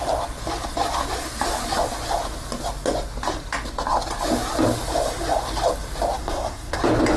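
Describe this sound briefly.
Spatula stirring and scraping sliced shallots and vegetables around a wok over a steady sizzle of frying sauce.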